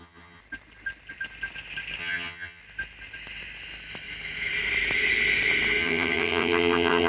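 Fast mechanical-sounding rattling and ticking: a run of quick, high pulses in the first few seconds, then a rising, denser rhythmic rattling chatter that builds toward the end.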